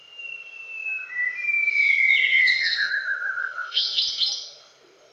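White-browed shama (Copsychus luzoniensis) singing: long, clear whistles sliding slowly downward in pitch, broken by quick runs of higher notes, the last run about three and a half seconds in.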